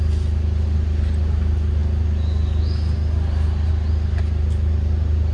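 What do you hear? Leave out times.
A steady low motor hum that holds a constant pitch and level throughout, with a few faint clicks.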